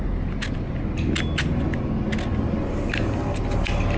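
Sharp, separate clicks from the thumb slider of a small M.2 SSD enclosure as its USB-C connector is pushed out and pulled back in, the slide latching at each end. The loudest click comes near the end.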